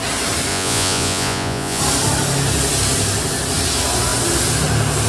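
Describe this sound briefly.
Water jet from a car-wash spray hose hissing and splashing on the wet concrete floor and the car's underside.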